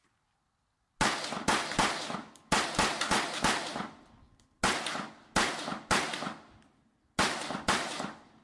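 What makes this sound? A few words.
rifle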